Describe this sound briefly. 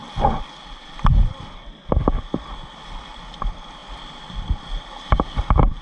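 River water rushing and splashing around an inflatable raft running small rapids.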